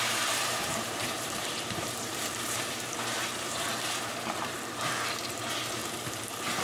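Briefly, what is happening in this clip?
Mango chunks frying in hot oil in a heavy karahi, sizzling as a silicone spoon stirs and scrapes them around the pan. The sizzle slowly grows quieter.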